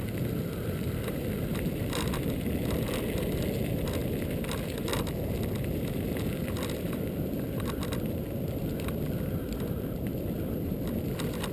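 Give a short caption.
Xiaomi M365 electric scooter riding along a paved path: a steady low rumble of the small tyres rolling over the surface, with scattered sharp clicks and rattles.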